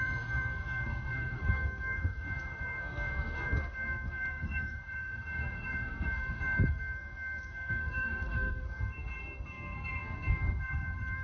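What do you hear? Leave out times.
Railroad crossing warning bell ringing steadily while an approaching BNSF diesel freight train rumbles closer.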